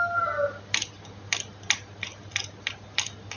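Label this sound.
bicycle dynamo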